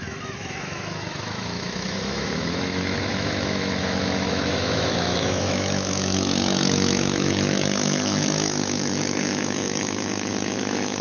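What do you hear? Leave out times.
Small-engine longtail racing boats running flat out, a high engine whine over the hiss of spray.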